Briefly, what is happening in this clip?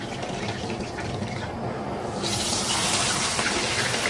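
A whole spice-coated fish frying in hot oil in a pan, sizzling steadily.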